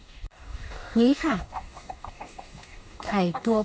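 Chickens clucking: a quick run of short clucks, about six a second, for about a second and a half, between bits of a woman's speech.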